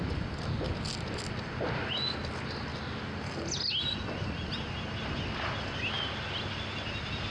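A bird's short, sharp falling call at the start and again about three and a half seconds in, followed by a run of thin chirps, over a low steady drone from the distant Consolidated PBY Catalina's twin radial engines as the flying boat taxis on the water.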